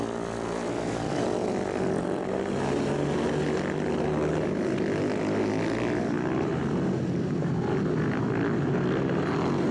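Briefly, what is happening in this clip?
Several dirt-track racing motorcycles running hard together, the engine pitch rising and falling over and over as the bikes accelerate through the turns and pass by.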